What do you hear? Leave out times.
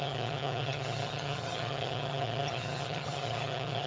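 Manual cylinder honing machine running with rough stones grinding inside a cast-iron cylinder bore of a Willys L134 block under a flood of honing oil. It makes a steady grinding hiss over a constant motor hum.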